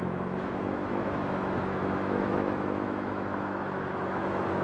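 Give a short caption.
Motorcycle engine running under way in traffic.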